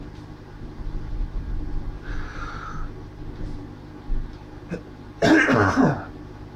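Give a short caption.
A man clearing his throat and coughing.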